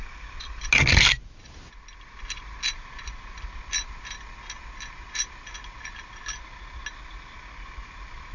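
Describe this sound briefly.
Tree climber's rigging hardware clinking and ticking, with rope and bark scraping as the lanyard and rope are handled in the tree, over a steady background hum.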